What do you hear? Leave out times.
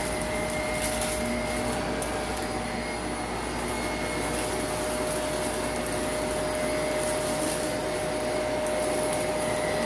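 Shark Navigator upright vacuum running steadily with a constant motor whine as it is pushed over a shag rug, with scattered light crackles of grit being picked up.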